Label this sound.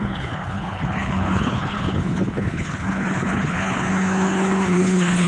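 rally car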